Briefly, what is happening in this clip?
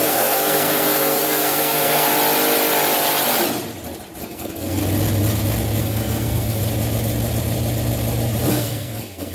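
Race car engine accelerating hard.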